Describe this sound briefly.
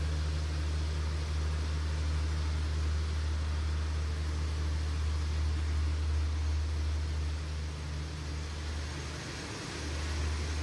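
Diesel passenger train at a platform: a steady low engine hum while it stands.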